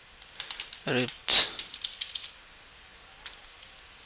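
Computer keyboard typing: short runs of light keystroke clicks, with a brief spoken syllable and breath about a second in.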